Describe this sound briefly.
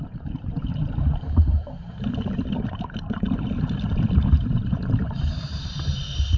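Scuba diver breathing through a regulator, heard underwater.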